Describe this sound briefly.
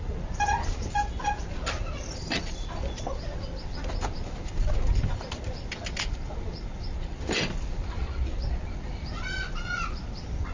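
Two sharp snips and clicks from wire cutters and wires being handled, with a soft thud in between. Birds call in the background.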